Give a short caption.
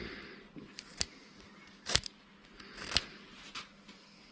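Scattered clicks, taps and brief scraping of small metal parts being handled while a Kubota tractor starter motor is taken apart.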